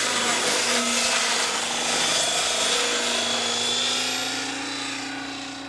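Electric radio-controlled helicopter lifting off and climbing away. Its motor whine and spinning rotor blades hum steadily, then fade gradually in the last couple of seconds as it gains height.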